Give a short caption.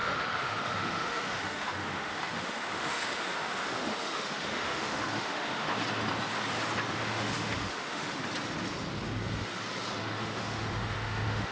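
Diesel engines of heavy earthmoving machinery, a bulldozer and dump trucks, running and working under changing load, the low engine hum growing and fading several times.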